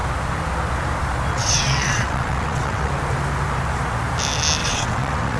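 White-tailed deer giving three short, high-pitched bleats about two and a half seconds apart, the middle one falling in pitch, over a steady low hum.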